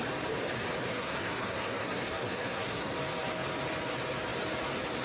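Steady, even rushing drone with a faint constant hum from an idling coach and its air-conditioning, heard at the open door.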